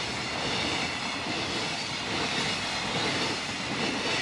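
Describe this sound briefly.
A high-speed freight train passing close by at speed.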